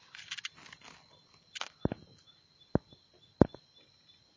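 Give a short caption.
Light scuffing.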